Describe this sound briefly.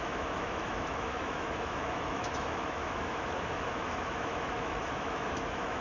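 Steady airliner cabin noise at cruising altitude: an even rushing hum.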